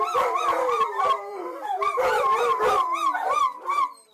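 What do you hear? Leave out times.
Several dogs howling together in a warbling chorus, their pitches wavering up and down.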